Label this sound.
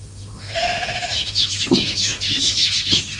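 livestock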